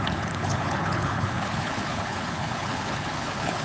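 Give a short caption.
Water trickling and splashing steadily, like a small garden fountain.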